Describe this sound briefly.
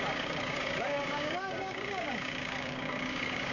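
A vehicle engine idling steadily close by, under the scattered talk of a crowd of men.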